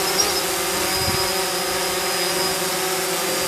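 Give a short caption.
DJI Phantom 3 4K quadcopter hovering close by, its four propellers giving a steady buzzing hum with a thin high whine over it. Occasional low thumps come and go underneath.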